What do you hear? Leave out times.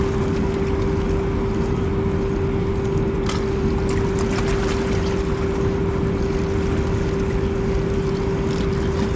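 Steady engine hum holding one even pitch without change, over a low rumble of wind on the microphone.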